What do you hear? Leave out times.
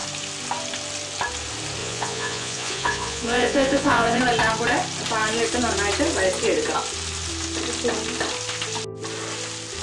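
Chopped onions sizzling loudly as they fry in hot oil in a nonstick pan, with a wooden spatula stirring and scraping through them; garlic, curry leaves and dried red chillies go into the pan and keep frying.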